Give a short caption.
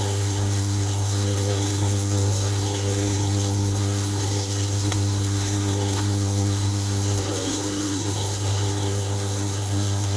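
Korvet 76's electric motor running with a steady low hum, its new 3D-printed cooling impeller blowing air out through the rear fan cowl.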